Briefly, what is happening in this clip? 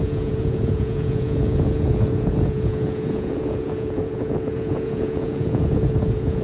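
Speedboat running at speed across open water: its engine holds a steady pitched drone over the loud rush and hiss of spray and water churning along the hull.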